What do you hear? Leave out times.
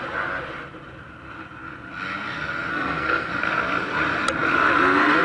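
Yamaha YZ125 two-stroke motocross engine racing at high revs, its pitch climbing and falling again and again as the rider works the throttle and gears.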